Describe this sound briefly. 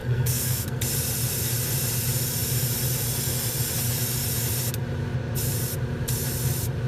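Airbrush spraying thinned black enamel paint: a steady hiss that drops out briefly several times as the spray is stopped and restarted, over a steady low hum.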